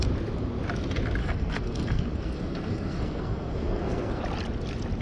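Steady low rumble of wind on the microphone mixed with surf washing against jetty rocks, with a few light clicks scattered through it.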